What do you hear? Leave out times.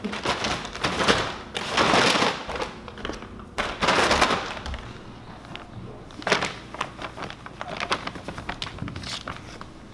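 Large sheets of brown kraft paper crinkling and rustling in repeated loud, irregular bursts as kittens pounce on, run across and slide on them.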